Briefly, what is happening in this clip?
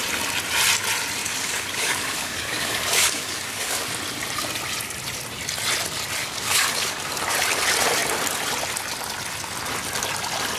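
Homemade electric impact mill crushing ore: a steady gritty rattle and hiss of broken rock churning inside, with scattered sharp knocks of stone on steel.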